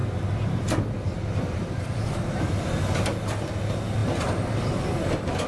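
Link-Belt 290 tracked log loader's diesel engine running steadily. Several sharp knocks break through it, one about half a second in and a cluster in the second half.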